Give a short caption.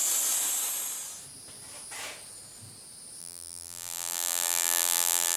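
DeWalt jobsite table saw cutting along the length of a plywood door-frame piece, a loud steady high-pitched cutting noise.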